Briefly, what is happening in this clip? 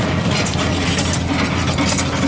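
Cargo bicycle towing a boxy wheeled trailer rolling past on a dirt road: tyres on the dirt with irregular clicking and rattling from the bike and trailer.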